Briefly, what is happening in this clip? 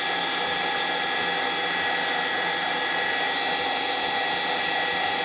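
AL960 metal lathe running steadily while turning a 4140 steel shaft down towards half an inch diameter: an even machine whine.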